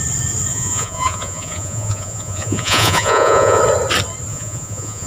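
Insects keep up a steady high-pitched drone. About two and a half seconds in comes a brief rustle, ending in a sharp click or knock about a second later.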